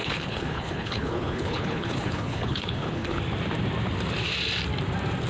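Gola pigeons pecking grain off concrete, faint scattered clicks over steady wind noise on the microphone. Near the end a sudden loud flutter as a pigeon flaps its wings while grain is tossed down.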